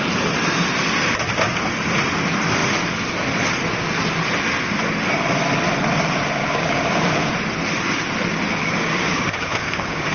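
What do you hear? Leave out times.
Continuous spring assembly machine running: a steady, loud mechanical noise full of rapid small clicks as it forms and laces the wire springs. Faint whines come and go over it.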